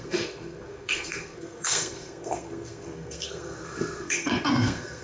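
Eating sounds: wet mouth smacks and chewing as fufu and light soup are eaten by hand, with scattered sharp smacks, the loudest about two seconds in and a quick cluster near the end.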